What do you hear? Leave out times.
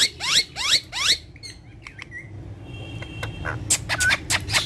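Ringneck parakeets giving harsh, rapid screeching calls.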